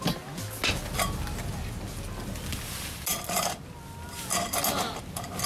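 Scattered clinks and knocks of camping gear being handled and set down. The sharpest is a single knock about three seconds in, as a steel growler is set down beside a cooler, followed by a few smaller rattles.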